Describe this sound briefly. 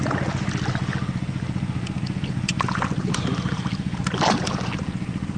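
Small outboard motor on a dinghy running steadily at low speed, a low even hum with a fast pulse. A few sharp knocks break through.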